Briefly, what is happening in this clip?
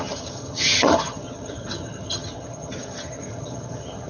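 Kitchen handling sounds from a bowl of snack mixture being worked by hand.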